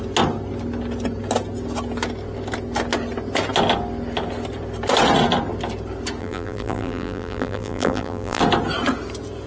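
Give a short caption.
Wires and plastic connectors being handled and pushed together by hand: irregular clicks, taps and light rattles.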